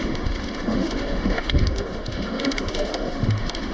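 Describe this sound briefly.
Muffled underwater water noise picked up by a submerged camera, crackling and gurgling.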